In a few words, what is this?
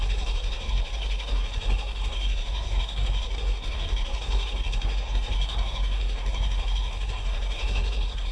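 tractor engine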